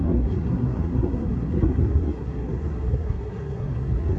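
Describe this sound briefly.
Inside a moving Pesa Swing low-floor tram.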